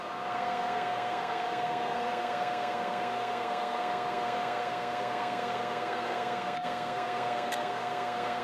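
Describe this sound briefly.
Steady mechanical hum with a constant whine riding on it, like a running fan or appliance motor.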